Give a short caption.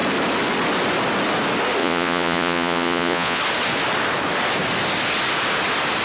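Freefall wind rushing over a camera microphone at wingsuit flying speed: a loud, steady rush of noise with slight swells.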